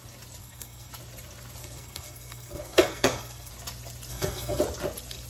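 Light kitchen clatter: a few sharp clacks, a pair about three seconds in and another pair near five seconds, over a steady low hum.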